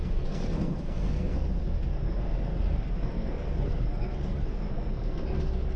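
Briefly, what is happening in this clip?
Scania city bus driving, heard from the driver's seat: a steady low rumble of engine and road.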